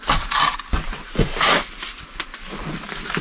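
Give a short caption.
Axe chopping wood.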